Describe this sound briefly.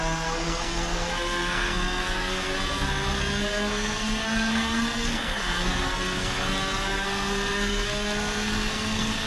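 Suzuki Swift Sport's 1.6-litre four-cylinder engine at racing pace, heard on board.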